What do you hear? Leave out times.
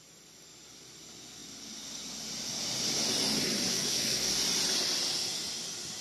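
Koleje Dolnośląskie regional passenger train passing through a station without stopping.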